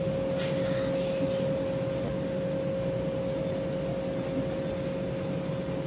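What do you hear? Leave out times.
A faint steady hum at one mid pitch.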